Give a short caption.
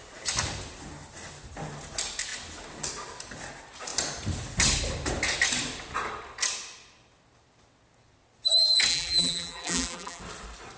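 German Shepherd left alone at a window, whining and whimpering in thin high cries, with repeated taps and thumps from its paws at the glass and sill.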